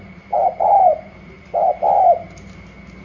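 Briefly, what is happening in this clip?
Caged spotted dove cooing.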